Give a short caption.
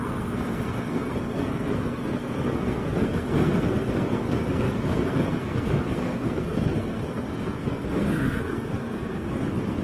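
Honda Dio scooter's engine running steadily while riding in traffic, with wind rushing over the microphone.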